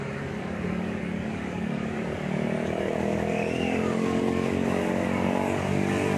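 A motor vehicle engine running at a steady pitch, growing louder over the first few seconds and then holding.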